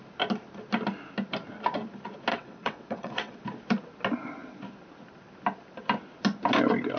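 Irregular metallic clicks and light knocks as the lifter shaft is worked into place in the underside of a Singer 15-91 sewing machine's cast-iron bed, with a short lull a little past the middle and a busier cluster near the end.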